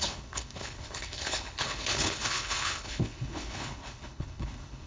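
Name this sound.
plastic wrap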